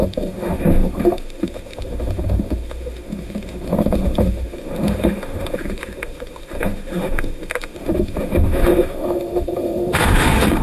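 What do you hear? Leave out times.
Muffled underwater handling noise from a speargun-mounted camera.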